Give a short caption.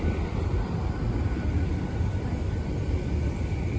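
GWR Class 802 bi-mode express train running on its underfloor diesel engines as it moves away down the line. There is a steady rumble of engines and wheels on rail, with a faint high whine over it.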